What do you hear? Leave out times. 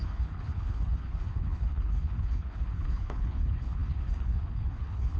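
Wind rumbling steadily on the microphone, with a few faint clicks.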